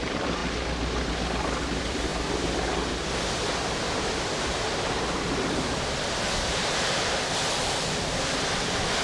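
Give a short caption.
Hurricane wind and driving rain blowing steadily, with gusts buffeting the microphone.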